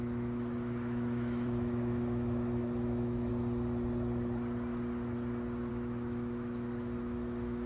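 Electric potter's wheel motor running steadily while the wheel spins, a constant hum of several held tones.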